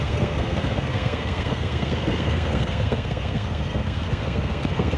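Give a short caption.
Bajaj Dominar 400's single-cylinder engine running steadily at highway cruising speed, around 130 km/h, with wind rushing past.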